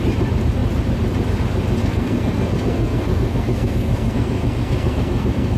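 Passenger train coach running on the track: a steady, dense low rumble heard from inside the crowded carriage.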